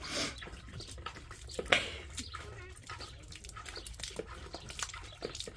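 Shiba Inu playing in a water bowl, a string of irregular splashes and slops of water, the loudest about one and a half seconds in.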